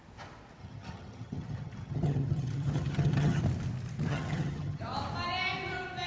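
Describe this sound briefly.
Horse cantering on the sand footing of an indoor riding arena.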